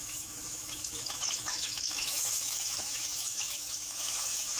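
Crushed garlic sizzling and crackling in hot oil in a pan, with a wooden spatula stirring it. The sizzle gets a little louder from about two seconds in.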